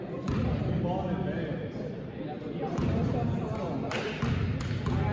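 A basketball free throw hitting the hoop about half a second in. Later the ball is bounced on the gym floor several times, about three bounces a second, in a large echoing gym.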